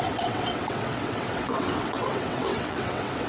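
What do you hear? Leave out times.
A metal spoon clicking and clinking against a glass jar and a metal pot as apple pieces in syrup are spooned into the jar, in scattered sharp taps. Small birds chirp now and then.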